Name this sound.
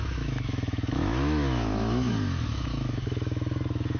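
dirt bike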